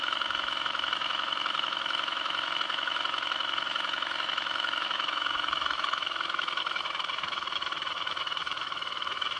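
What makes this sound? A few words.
toy steam engine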